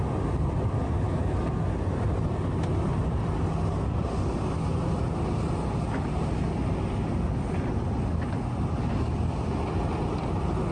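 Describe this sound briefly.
Caterpillar 352F hydraulic excavator's diesel engine running steadily under load, a dense low rumble with a few sharp knocks along the way.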